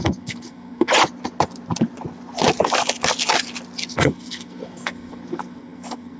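Cardboard trading card box (2019 Topps Archives Signature Series) being handled by hand. A knock as it is lifted off the stack, a run of crinkling and clicking as its plastic shrink wrap is pulled off, and another knock as it is set down, followed by a few light taps.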